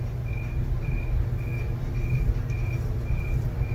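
A cricket chirping in the background: short chirps at one high pitch, evenly spaced at about two a second, over a faint low hum.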